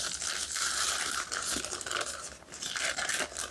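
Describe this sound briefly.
Paper burger wrapper being unfolded and crinkled by hand.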